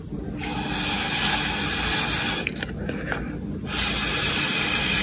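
Air blown through a drinking straw onto wet acrylic pour paint, heard as two soft breathy hisses of about two seconds each: one starting about half a second in, the other starting about three and a half seconds in.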